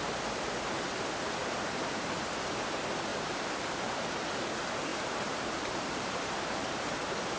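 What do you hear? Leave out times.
A steady, even rushing noise, like a hiss, with no distinct sounds in it.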